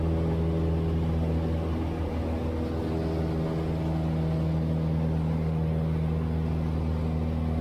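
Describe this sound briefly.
Piper Tri-Pacer's piston engine and propeller droning steadily, heard inside the cockpit, at power for a soft-field takeoff and climb-out.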